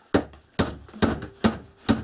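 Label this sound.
hammer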